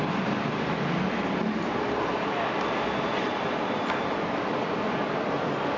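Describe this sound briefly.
Busy pedestrian street ambience: a steady rush of crowd noise with passers-by talking.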